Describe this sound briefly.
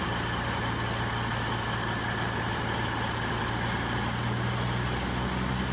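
CrossCountry Voyager diesel-electric multiple unit at a station platform, its underfloor diesel engines running with a deep, steady drone.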